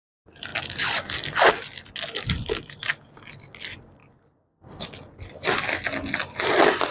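Plastic wrapping and packing tape being torn off a cardboard parcel box, crinkling and ripping in two spells with a short pause between them, starting about half a second in.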